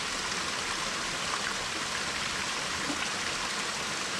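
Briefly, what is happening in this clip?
Steady rush of running water from a stream.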